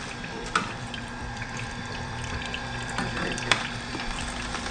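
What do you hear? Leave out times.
Omega NC900 horizontal slow masticating juicer running with a steady motor and auger hum, with a few sharp cracks as pieces of turmeric and ginger root are crushed.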